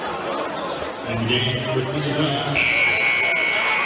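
Basketball arena buzzer sounding one long, steady blare that starts near three seconds in, over crowd chatter.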